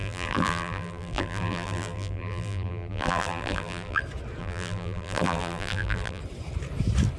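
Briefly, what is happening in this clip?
Vintage felling axe chopping into a knot in a log.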